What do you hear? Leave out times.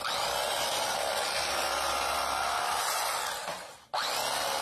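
Cuisinart electric knife running, its serrated stainless steel blade sawing through a crusty loaf of bread.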